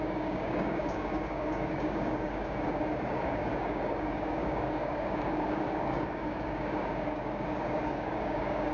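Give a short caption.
Interior noise of an SMRT C830C metro train running through a tunnel: a steady, loud rumble of wheels and motors with several steady humming tones and a few faint clicks.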